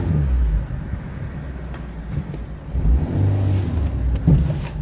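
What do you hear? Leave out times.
Car driving, heard from inside the cabin: a steady low engine and road hum.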